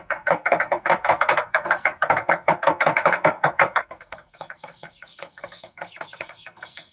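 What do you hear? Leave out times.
Knife chopping on a wooden cutting board.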